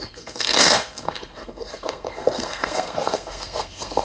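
Packaging crinkling as it is handled, with one loud sharp crinkle a little under a second in, followed by softer intermittent rustling.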